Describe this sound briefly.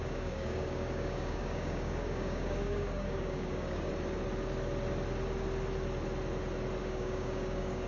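Telehandler's engine running steadily under load.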